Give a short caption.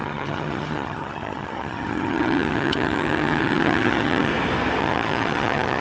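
Road traffic noise.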